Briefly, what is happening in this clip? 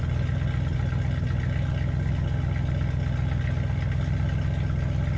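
1984 Dodge D150's engine idling steadily through its exhaust, still warming up after a 25-degree cold start.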